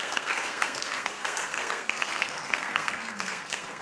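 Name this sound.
audience applause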